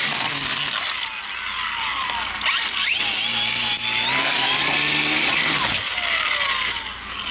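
Battery-powered string trimmer cutting weeds, its motor whine rising and falling as the trigger is worked. It eases off briefly about half a second in and again from about five and a half seconds in.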